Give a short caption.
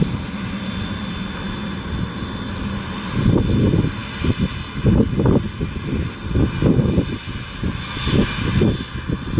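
Twin Williams FJ44 turbofans of a Cessna Citation CJ3+ business jet running at low power while it taxis.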